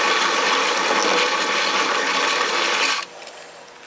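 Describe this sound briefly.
Metal lathe running with its spindle and chuck turning, driven without the back gear.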